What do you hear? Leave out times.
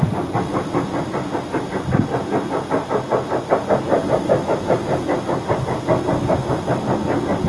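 Distant steam locomotive, Strasburg Rail Road's ex-Canadian National 2-6-0 No. 89, working hard with a steady rhythmic exhaust chuff. It grows slowly louder as it approaches.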